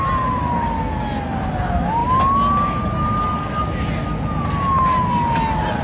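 A siren wailing in long slow cycles: a single tone slides down over about two seconds, sweeps quickly back up, holds, then slides down again. Underneath is the noise of a large crowd of marchers.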